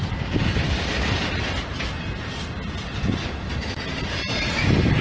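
Freight train of covered goods wagons rolling past on the adjacent track, with steady wheel-on-rail noise and louder low knocks near the end.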